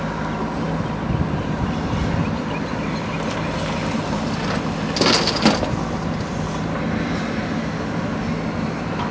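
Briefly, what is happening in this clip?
JCB 3DX Super backhoe loader's diesel engine running steadily under working load as the backhoe digs and swings, with knocks and clatters from the bucket.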